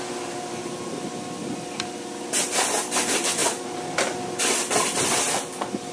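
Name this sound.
spray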